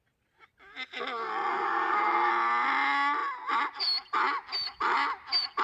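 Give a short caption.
A donkey braying.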